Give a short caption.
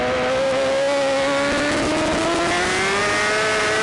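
BMW S1000RR inline-four race engine heard from on board at racing speed.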